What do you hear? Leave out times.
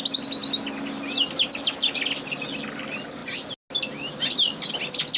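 A mixed flock of aviary finches chirping and twittering.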